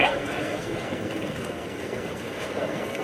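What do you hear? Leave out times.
Ballfield ambience during a baseball game.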